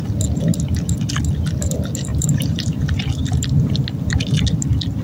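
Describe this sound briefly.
Small dog eating chewed-up hot dog from a hand: faint, quick wet clicks of chewing and licking, over a low steady rumble.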